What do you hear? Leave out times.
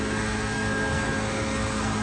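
Salvagnini P4 CNC panel bender powered up, its motors giving a steady hum with several fixed tones.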